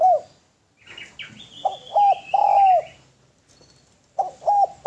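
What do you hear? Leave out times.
Spotted dove (derkuku) cooing.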